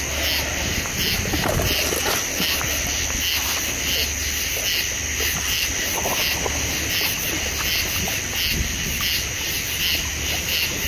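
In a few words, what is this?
insects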